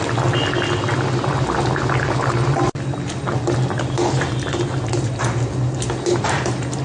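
Moong dal bubbling at a boil in a pan, with a spatula stirring through it and a few sharp clinks against the pan.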